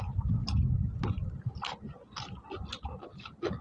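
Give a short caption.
Two people eating rice and chicken curry by hand, with close chewing and many short wet smacking and clicking mouth sounds over uneven low thumps.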